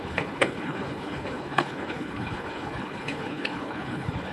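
Screwdriver backing screws out of a DVR's sheet-metal case: a few scattered sharp metallic clicks and ticks, about five, over a steady background hiss.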